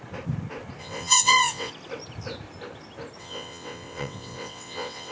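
Squeaky donut-shaped dog toy squeezed twice in quick succession: two short, loud squeaks, the second sliding down in pitch at its end.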